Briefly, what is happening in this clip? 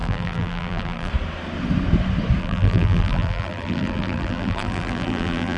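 Wind and water noise on a kayak moving across open water, with a steady low hum underneath.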